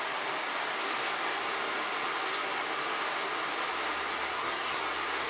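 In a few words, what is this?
room tone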